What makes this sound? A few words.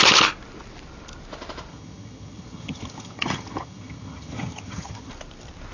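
airsoft gun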